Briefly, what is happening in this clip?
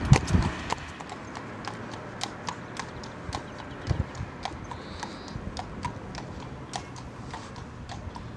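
Horses' shod hooves clip-clopping on an asphalt road at a walk, a steady train of sharp clicks.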